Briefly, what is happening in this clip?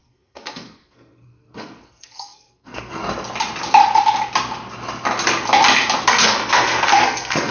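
Refrigerator door dispenser running into a plastic water bottle. A few scattered clinks come first.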